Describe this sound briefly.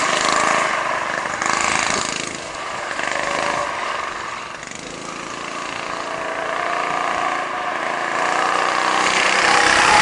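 Predator 212cc single-cylinder four-stroke engine of a go kart with a torque-converter drive, running under throttle as the kart drives around, its pitch rising and falling with speed.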